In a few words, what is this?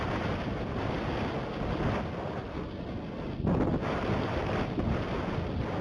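wind noise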